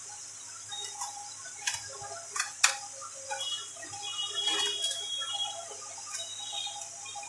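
Light, irregular plastic clicks and taps of a laptop keyboard being laid into the laptop's top case and pressed into place, with a sharper click about two and a half seconds in and a cluster of small clicks around four and a half seconds in.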